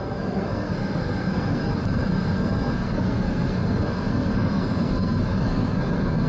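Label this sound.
steam whistle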